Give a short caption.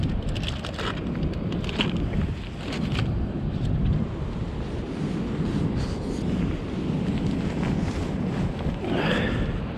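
Wind buffeting the microphone in a steady low rumble, with scattered short knocks and rustles from gear being handled.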